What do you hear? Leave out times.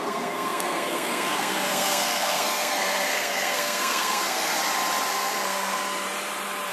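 Diesel engines of a JCB 3DX backhoe loader at work and a tractor standing by, running steadily with a steady whine over the engine note.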